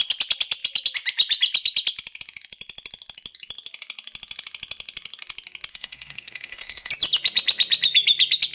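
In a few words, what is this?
lovebird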